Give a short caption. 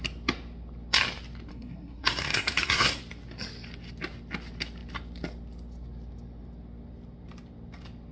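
A deck of tarot cards being shuffled by hand.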